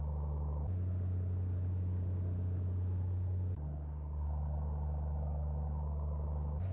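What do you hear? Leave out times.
Motor boat under way: the engine runs at cruising speed as a steady low drone.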